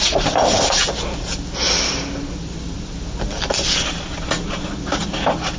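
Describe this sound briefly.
Pages of a large art book turned by hand.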